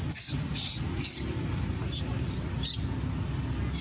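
An infant long-tailed macaque squealing in distress: short, very high-pitched squeaks about twice a second, thinning to a few separate squeaks in the second half, over a steady low background noise.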